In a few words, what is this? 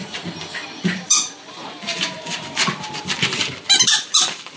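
squeaky toy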